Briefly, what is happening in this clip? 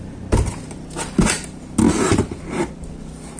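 Handling noise from a metal-cased power inverter being shifted in its cardboard box against foam packing: a few scrapes and rustles.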